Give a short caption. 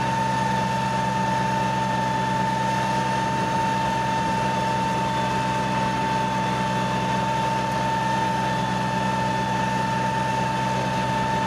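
Four-wheel farm tractor engine running at steady revs under load while towing another tractor through mud, close up, with a constant high whine over the engine note.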